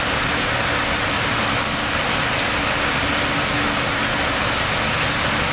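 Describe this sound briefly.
Steady hiss with a few short, light clicks and taps as plastic-sleeved trading cards are handled and laid on a stack.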